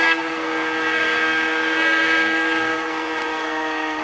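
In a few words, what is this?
race car engine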